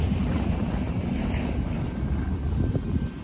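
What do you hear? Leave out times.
Double-stack container well cars of a freight train rolling past close by.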